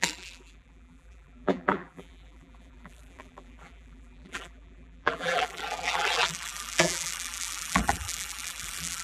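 A few light knocks of a utensil against a pan. About halfway through, a frying pan starts sizzling suddenly and loudly as food goes into the hot oil, then settles into a steady sizzle with a couple of sharper knocks.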